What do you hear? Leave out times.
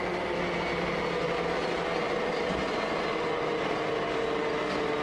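Jelcz L100 city bus heard from inside the passenger cabin while under way: a steady engine and drivetrain drone with a whine over the road rumble.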